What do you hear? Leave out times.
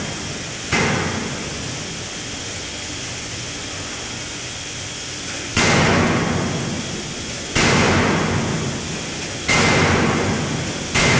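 A 5-ton fully hydraulic closed-die forging hammer striking hot steel in its dies.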